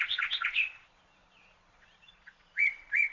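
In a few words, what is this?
songbird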